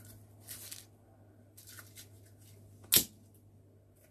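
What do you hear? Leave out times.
Crinkly plastic packaging being handled and rustled.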